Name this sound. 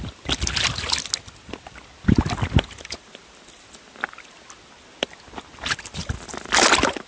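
kayak paddle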